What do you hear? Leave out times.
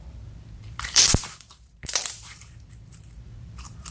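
Sticky glitter slime being stretched and squished by hand, giving crackling, tearing pops.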